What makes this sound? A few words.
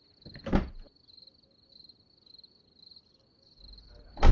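car door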